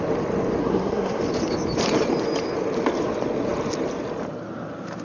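Steady outdoor background noise that drops away about four and a half seconds in, with a few sharp clicks in the middle and a short chirp near the end.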